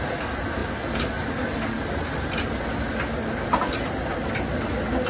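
Sawmill machinery running steadily with a low rumble and hum, not yet cutting. A few light knocks and clacks come through it as the log is handled on the carriage.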